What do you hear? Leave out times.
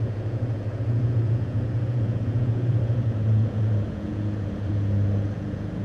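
A boat motor running steadily with a low hum.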